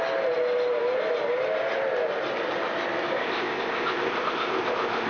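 Model train passenger cars rolling past on metal track with a steady rumble of wheels. Over it a two-tone model train whistle sounds with a slightly wavering pitch and fades out about two seconds in.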